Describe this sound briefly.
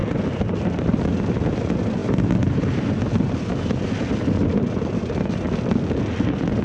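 Many distant fireworks going off at once, their bangs merging into a continuous low rumble, with scattered fainter sharp cracks.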